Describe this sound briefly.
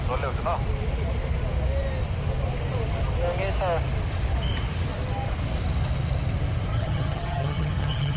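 Steady low rumble of vehicle engines running (backhoe loaders and motor scooters), with short calls and voices from people now and then.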